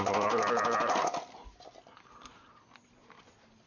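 Garlic cloves rattling rapidly inside a clear glass bowl shaken hard to loosen their skins, under a man's wavering, drawn-out vocal 'oi'. Both stop about a second and a quarter in, leaving only faint clicks and handling of the bowl.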